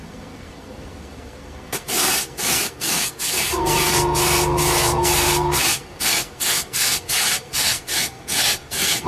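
Airbrush spraying paint onto a small plastic model part in short hisses, about three a second, with a longer steady spray about three and a half seconds in and another near the end. A steady motor hum sounds only during the two longer sprays.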